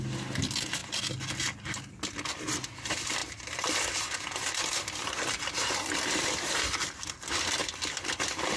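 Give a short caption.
Wrapper of a KFC honey barbecue wrap being crinkled and torn open.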